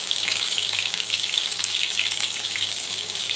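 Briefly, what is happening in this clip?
Egg-dipped beef kabab patties sizzling and crackling as they shallow-fry in oil in a pan.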